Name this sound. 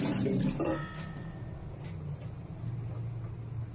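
water tap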